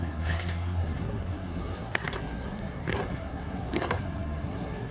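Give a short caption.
Drill team soldiers' hands slapping and catching rifles fitted with steel bayonets in a rifle-spinning drill.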